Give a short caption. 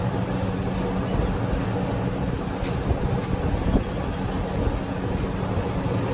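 Steady mechanical roar with a low droning hum from a street-food stall's cooking equipment, with a few faint clicks.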